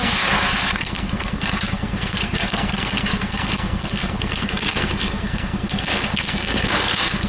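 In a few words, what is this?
wrapping paper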